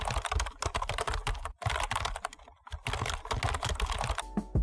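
Rapid typing on a computer keyboard, a quick run of key clicks with a short pause about halfway through, stopping about a second before the end, when faint steady tones come in.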